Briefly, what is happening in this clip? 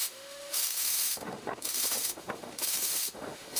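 Electric arc welding on 2x2 square steel tubing: the arc crackles and hisses in a long series of short bursts as he lays stitch welds.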